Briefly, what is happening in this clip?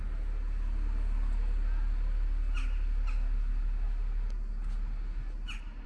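Town street ambience: a loud, steady low rumble of traffic and wind.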